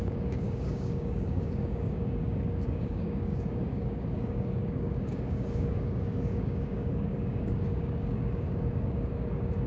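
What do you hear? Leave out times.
Steady low outdoor rumble with a constant hum running through it and a few faint clicks.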